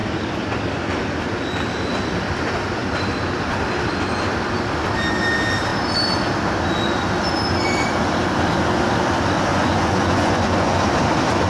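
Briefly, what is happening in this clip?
EH200 electric locomotive running light through the freight yard, with a steady rolling rumble that grows louder as it comes closer.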